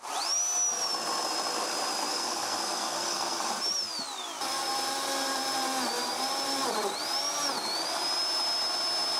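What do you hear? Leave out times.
Oregon 40V battery chainsaw's electric motor whining at a steady high pitch as it cuts a birch log, the pitch sagging and recovering again and again as the chain bites.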